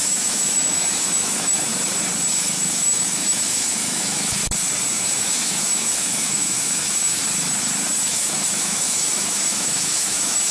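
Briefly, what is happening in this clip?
Ambulance helicopter running on the ground with its rotor turning: a loud, steady turbine whine over rotor noise.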